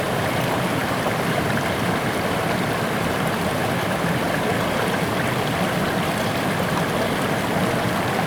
種瓜坑溪, 埔里鎮 Nantou County, Taiwan - stream
Brook, In the river, stream
Zoom H2n MS+XY